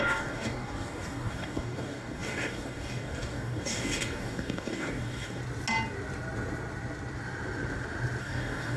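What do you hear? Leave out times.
Minced beef being stirred in a nonstick frying pan.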